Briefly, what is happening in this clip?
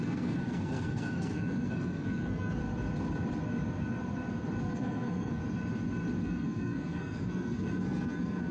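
BNSF intermodal freight train's cars rolling past: a steady, continuous rumble of wheels on rail.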